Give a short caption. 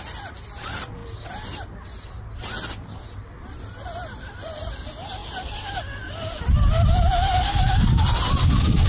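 The electric motor and gears of an HSP 1/10-scale RC crawler whine, rising and falling in pitch with the throttle, over scraping noise from the tyres in snow.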